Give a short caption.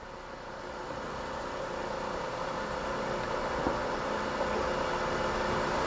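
Verteq 1600-55 spin rinse dryers spinning through their dry cycle.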